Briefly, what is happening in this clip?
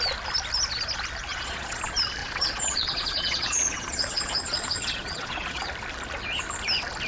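Small songbirds singing.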